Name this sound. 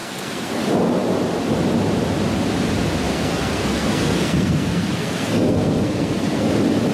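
thunderstorm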